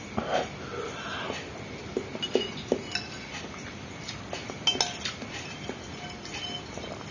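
Metal spoon clinking and scraping against a glass bowl while scooping up the last of the noodles and broth: faint, scattered clinks, the sharpest about three and five seconds in.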